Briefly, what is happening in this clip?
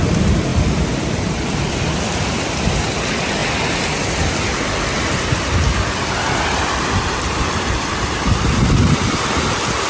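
Heavy rain falling steadily on a lawn, patio and pool cover during a thunderstorm, with a continuous hiss.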